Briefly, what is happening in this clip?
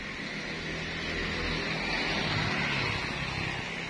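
Outdoor ambience with birds chirping and trilling, and a few short clicks.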